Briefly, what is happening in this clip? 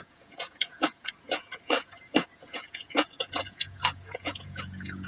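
Close-miked chewing of raw vegetables.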